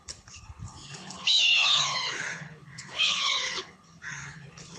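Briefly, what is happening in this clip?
An orange tabby cat meowing over and over.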